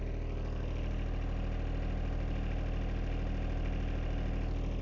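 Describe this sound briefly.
John Deere subcompact tractor's diesel engine idling steadily, with a whine that rises and falls several times as the hydraulic three-point hitch is raised and lowered.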